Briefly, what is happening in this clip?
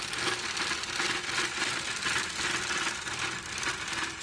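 Horse-drawn Arvika Viking sickle-bar mower cutting grass.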